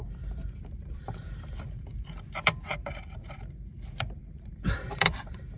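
A screwdriver prying at the steel pivot pin of a clutch pedal, making irregular metal clicks and scrapes, with one sharp click near the middle and a quick cluster of them about four and a half seconds in.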